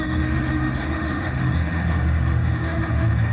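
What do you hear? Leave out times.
Engine of a small off-road vehicle running under way, its pitch rising and falling with the throttle, over a loud steady low rumble of wind on the camera microphone.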